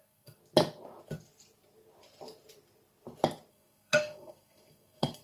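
Metal spoon stirring popcorn in a glass mixing bowl, knocking against the glass about five times at uneven intervals.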